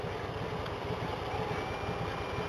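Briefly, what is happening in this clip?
Steady engine and road noise of a car moving slowly in city traffic, heard from inside the car.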